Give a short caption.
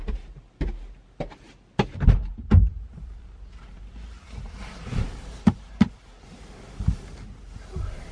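Someone getting into a car: a string of thuds, clicks and nylon-jacket rustling as they climb into the seat.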